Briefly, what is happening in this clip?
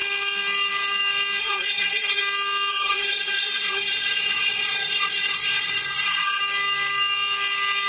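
CNC router spindle running a small end mill through a copper sheet, engraving it: a steady, loud, high-pitched whine made of several even tones over a rougher cutting noise.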